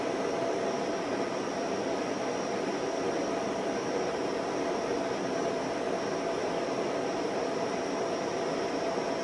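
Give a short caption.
Steady mechanical whirring with a constant hum and no separate events, typical of a home-movie film projector running while silent 8mm film is played.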